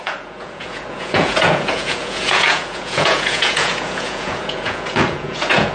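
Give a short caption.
Plastic parts of a Bissell PowerForce Helix upright vacuum being handled out of its cardboard box: a series of irregular sharp knocks and clatters as pieces are lifted and set down, with rustling of the plastic bag wrapping.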